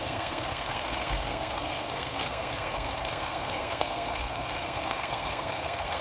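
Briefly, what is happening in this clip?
Eggs frying in olive oil in a stainless steel pan on a stove turned up toward high: a steady, quiet sizzle with faint scattered crackles.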